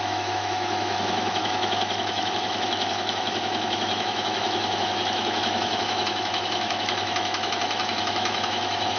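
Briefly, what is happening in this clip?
Milling machine running a freshly reground milling cutter through aluminium, taking a 1 mm cut: a steady machine hum and whine with the cutter chewing metal throughout.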